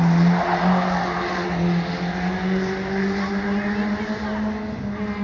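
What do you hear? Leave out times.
Eurorod oval-racing car's engine running hard on practice laps.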